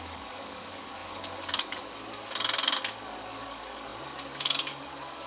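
Hands working on flat-pack furniture parts: three short scraping bursts about a second apart, the middle one longest and made of a fast run of tiny clicks, over a low steady hum.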